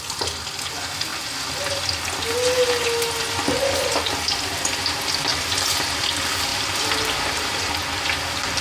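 Hot oil sizzling and crackling as handfuls of onion and gram-flour pakora batter are dropped into it. It grows louder over the first few seconds as more batter goes in, then holds a steady frying hiss.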